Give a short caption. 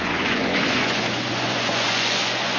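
A four-wheel drive's engine revving up and easing back off.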